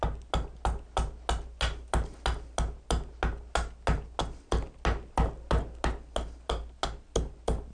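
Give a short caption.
Hatchet chopping into a wooden spoon blank.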